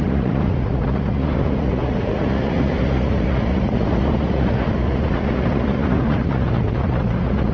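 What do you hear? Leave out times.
Polaris Sportsman 570 ATV's single-cylinder engine running while driving, its note rising and falling gently with the throttle, with wind rushing over the microphone.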